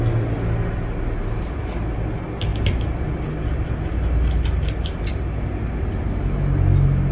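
Precision screwdriver and tweezers clicking and tapping on the small screws and metal connector bracket inside an opened iPhone 6: a scatter of light, sharp clicks, bunched in the middle and second half, over a low steady hum.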